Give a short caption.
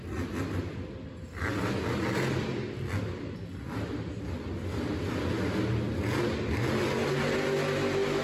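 Monster truck's supercharged V8 engine revving hard during a freestyle run, its pitch climbing and dropping back over and over as the truck accelerates between jumps.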